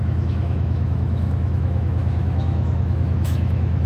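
Steady low rumble of diesel train engines running, with a short click about three and a half seconds in.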